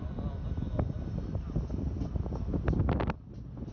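Wind buffeting a phone microphone held at an open window of a moving car, with the car's road noise underneath; the rumble drops off sharply about three seconds in.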